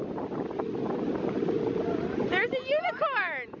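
Wind buffeting the microphone, then about two and a half seconds in a high-pitched voice calls out for about a second, its pitch sweeping up and down.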